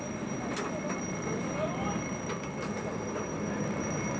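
Steady drone of fire apparatus machinery running on the fireground, with a thin, unbroken high-pitched whine over it and faint voices.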